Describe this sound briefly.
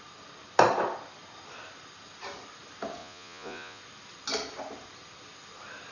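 Metal cooking utensil knocking and clinking against a wok and a metal bowl during stir-frying.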